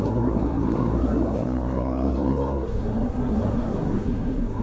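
Bajaj Dominar motorcycle engine pulling under throttle. Its pitch rises steadily for about three seconds, drops at a gear change or throttle lift, then starts climbing again near the end, over low wind and road rumble.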